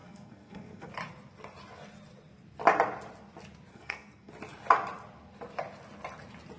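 Steel spoon stirring thick rice-flour batter in a glass bowl, scraping through the batter and knocking against the glass at irregular moments, with two louder clinks about two and a half and four and a half seconds in.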